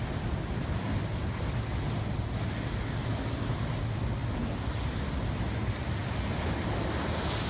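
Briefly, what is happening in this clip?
Wind buffeting the microphone over the steady rush of water along the hull of the paddle steamer Rhône under way, with a low rumble beneath.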